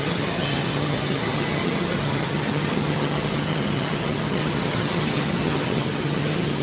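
An elevated LRT Line 1 train running through the station: a loud, steady rail rumble, with a few faint, brief squeaks high up.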